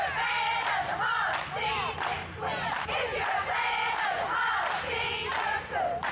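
A squad of cheerleaders shouting a cheer together, many young women's voices in unison, loud and sustained.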